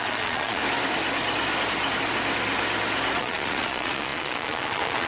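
Machinery running steadily with an even hiss. A low engine hum comes in about a second in and drops out near the end.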